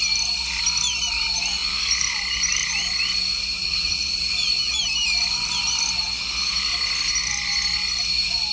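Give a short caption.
Nature ambience of frogs and insects calling: a steady high drone under many quick high chirps.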